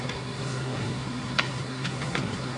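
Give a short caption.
A steady low hum with a few faint, sharp clicks scattered through it.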